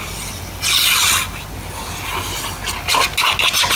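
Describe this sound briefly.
A glue stick rubbed in quick short strokes across card stock, making a dry scratchy rubbing.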